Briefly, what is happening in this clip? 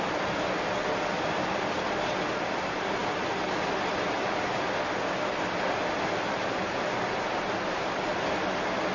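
Heavy rain falling on banana leaves: a steady, even hiss with no single drops standing out.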